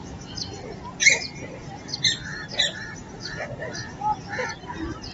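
Small birds chirping faintly, a series of short high chirps with a few louder ones about a second in and between two and three seconds in.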